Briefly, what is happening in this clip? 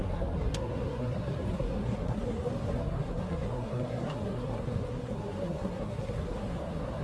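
Inside the cabin of a Ford car driving on a wet road in the rain.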